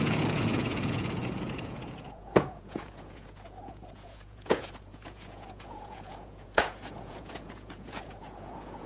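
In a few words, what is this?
engine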